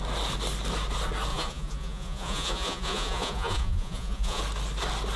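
Rustling and scraping of frozen chopped garden herbs being sprinkled over the cooked rabbit: a string of short, scratchy rubbing noises.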